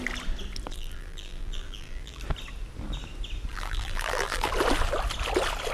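A splash into pond water, followed by small birds chirping over and over. From about three and a half seconds in, a bare foot kicks and splashes in the water.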